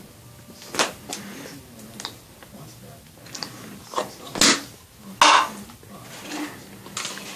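A handful of short, sharp clicks and smacks, two louder ones close together about four and a half seconds in, with a brief hiss near the end.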